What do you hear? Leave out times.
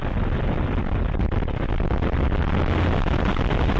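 Yamaha XT660Z Ténéré's single-cylinder engine running at speed on a gravel trail, buried in heavy wind buffeting on the microphone; loud and steady.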